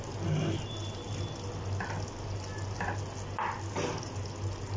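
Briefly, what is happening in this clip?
A steel spoon stirring a simmering potato and pea curry in a non-stick pan.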